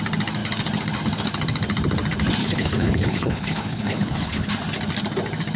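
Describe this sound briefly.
Concrete mixer pump's engine running steadily, with irregular knocks and clanks over the hum.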